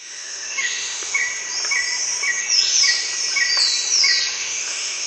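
Outdoor nature ambience of insects and birds, fading in after a moment of silence. Short chirps repeat about twice a second, with a few falling whistled calls near the middle.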